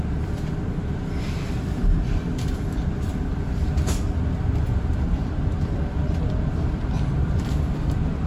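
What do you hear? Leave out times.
Inside an Alexander Dennis Enviro400EV battery-electric double-decker bus: a steady low rumble with a faint even hum.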